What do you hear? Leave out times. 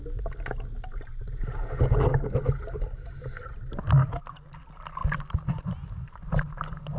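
River water heard through a GoPro held underwater: a muffled gurgling rumble with scattered sharp clicks and knocks.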